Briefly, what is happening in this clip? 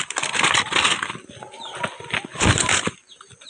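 Wild chicken (red junglefowl) flapping its wings in short, irregular flurries.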